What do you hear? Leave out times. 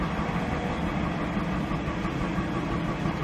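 Hydraulic excavator's diesel engine running steadily, a constant low drone with no knocks or impacts, while the bucket is moved slowly.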